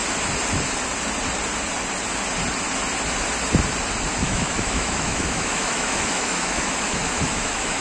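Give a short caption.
Steady hiss of background noise, with a few faint, isolated clicks and knocks from handling an old Ryobi 277 spinning fishing reel.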